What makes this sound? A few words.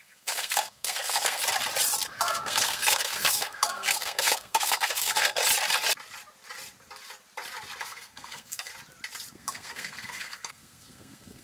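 food preparation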